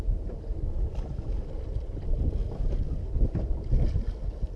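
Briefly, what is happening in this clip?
Wind buffeting the microphone aboard a small fishing boat on a choppy sea: a heavy, uneven rumble with irregular thuds.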